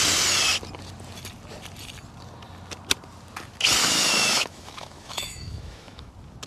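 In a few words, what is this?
cordless drill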